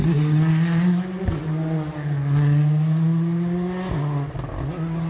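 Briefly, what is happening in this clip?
Rally car engine at full throttle on a tarmac special stage, pitch climbing and dropping back at each gear change, four or five shifts in quick succession.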